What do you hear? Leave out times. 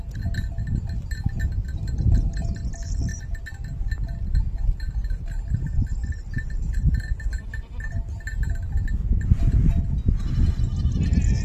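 Flock of sheep grazing.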